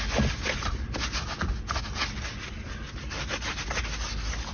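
Soft-bristled detail brush scrubbing a Mercedes-Benz steering wheel wet with sprayed interior cleaner, in quick, repeated back-and-forth strokes: the bristles agitating the cleaner into the surface.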